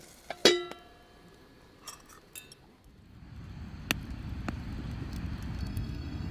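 A metal lid is set onto a pot with a loud ringing clank about half a second in, followed by a few lighter metal clinks. Then a wood fire burns with a low steady rumble and a couple of sharp crackling pops.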